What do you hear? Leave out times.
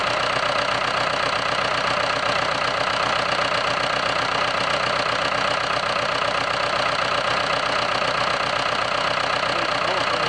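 Four-cylinder 273 diesel engine from a New Holland TS100A tractor, out of the tractor and running steadily, holding about 55 to 60 psi of oil pressure.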